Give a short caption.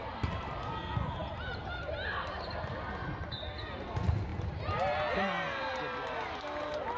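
Indoor volleyball play: the ball is struck again and again in serves, passes and hits, sharp smacks scattered through. Behind them, players and spectators call out.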